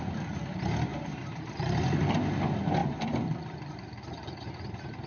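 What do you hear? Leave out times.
JCB backhoe loader's diesel engine running steadily while working the backhoe's hydraulics.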